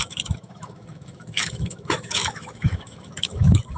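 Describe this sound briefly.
Water sloshing and slapping against a small boat's hull.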